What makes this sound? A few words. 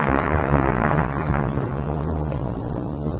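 sound effect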